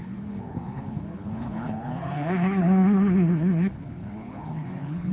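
Two-stroke motocross motorcycle engines revving on the track, the pitch wavering up and down with the throttle. One bike grows loudest from about two seconds in, then drops away suddenly near four seconds.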